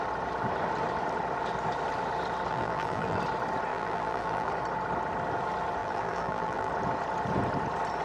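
A boat's engine idling steadily with a constant hum, over a low rush of wind and water.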